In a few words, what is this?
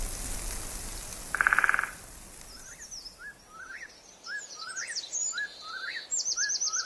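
frog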